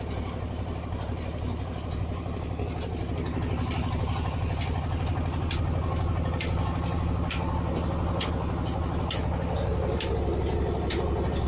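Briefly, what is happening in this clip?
Petter diesel tubewell engine running steadily, with the pumped water gushing from the discharge pipe into the tank.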